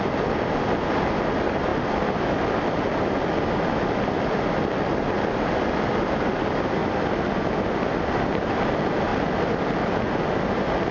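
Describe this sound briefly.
Skyshadow S800 electric flying wing in steady cruise: an even rush of airflow and wind on the microphone mixed with its brushless motor and pusher propeller, with a faint constant whine over it.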